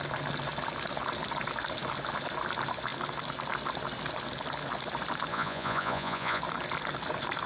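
Pork stew in tomato sauce and coconut milk boiling in a pan, a steady dense bubbling made of many small pops.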